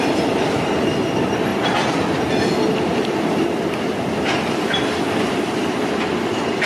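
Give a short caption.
Freight train hauled by diesel locomotives rolling past.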